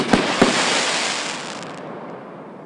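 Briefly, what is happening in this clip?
Fantasy Fireworks "Vengeful Texan" consumer firework cake firing a string of loud shots, about a dozen over the half-minute, some in quick pairs.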